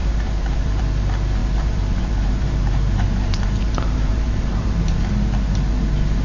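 Steady low electrical hum from a desk microphone, with faint, irregular clicks of a computer mouse being used.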